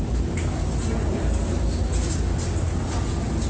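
Steady deep rumble of a large volume of water pushed through Hoover Dam's passages, heard inside a rock tunnel, with a few faint clicks over it.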